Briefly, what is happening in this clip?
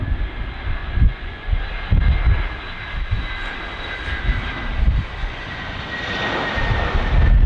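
Airbus A319 jet engines on a landing: a steady high whine that falls slightly in pitch.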